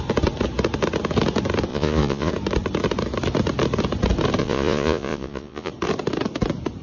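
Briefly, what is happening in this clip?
Fireworks display: a dense, rapid barrage of aerial shells launching and bursting, with overlapping bangs and crackle.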